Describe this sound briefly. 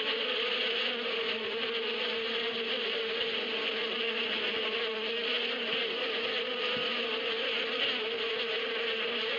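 Steady, dense buzzing hum of a great many honeybees flying in the air around their hive.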